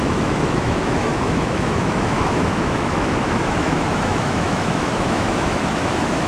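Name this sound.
waterfall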